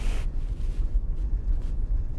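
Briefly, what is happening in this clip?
Steady low rumble of a car driving on a road: engine and road noise.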